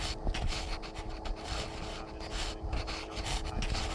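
Irregular rustling and rubbing, like fabric or clothing being moved, with two dull knocks, one just after the start and one near the end, over a faint steady hum.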